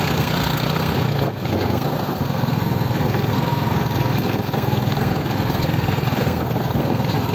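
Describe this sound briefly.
Motorcycle engine running steadily while riding, heard from the rider's seat with wind noise on the microphone.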